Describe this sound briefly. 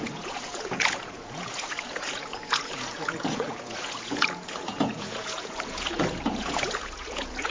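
A bamboo-shafted wooden oar of a hand-rowed boat dipping and pulling through the water.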